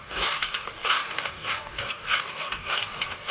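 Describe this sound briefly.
Close-miked chewing of a mouthful of dry black sesame seeds: a dense, steady crackle of many fine crunches.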